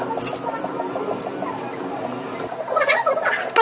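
Hands handling a cleaned aluminium CPU heatsink and its plastic retention frame: faint rubbing and light ticking, then a brief loud squeak just before the end.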